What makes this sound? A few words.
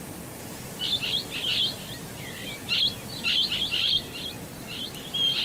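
parrot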